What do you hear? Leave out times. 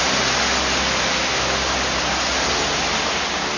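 A creek in flood, with muddy floodwater rushing over rocks and spilling down a small white-water channel. It makes a loud, steady rush of water.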